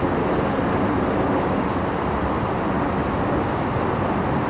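Radial piston engine of a North American Harvard trainer running at taxi power, a steady low engine drone.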